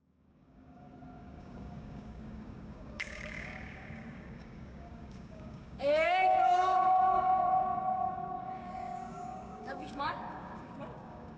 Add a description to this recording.
local kids join me as I record the echoes of the concrete space under the Krieau U-Bahn station